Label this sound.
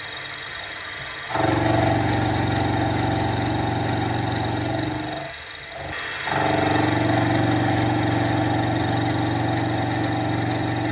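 milling machine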